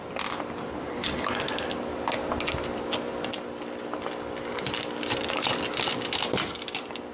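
Scattered light metallic clicks and scrapes of a small steel tool working at the face of a brass Marks lock cylinder, over a faint steady hum.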